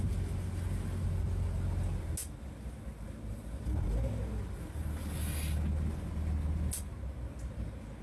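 Motor yacht's inboard engine running at slow harbour speed, a steady low hum that eases off a little near the middle and picks up again. Two sharp clicks cut through it, a few seconds apart.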